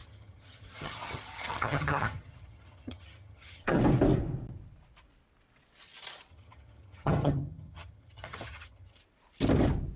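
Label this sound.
impact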